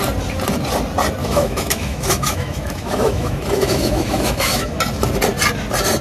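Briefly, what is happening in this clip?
Metal spoon stirring and scraping inside an aluminium saucepan, a run of short scrapes and clinks.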